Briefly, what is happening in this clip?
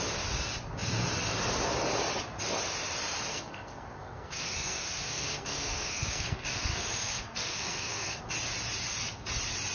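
Rattle can of etch primer spraying in many short bursts: a hiss broken by frequent brief gaps and three longer pauses.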